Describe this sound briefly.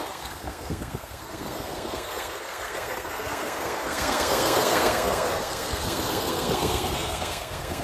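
North Sea surf.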